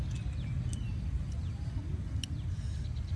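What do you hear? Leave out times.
Outdoor ambience: a steady low rumble with scattered short high chirps, as from birds, and a few sharp clicks.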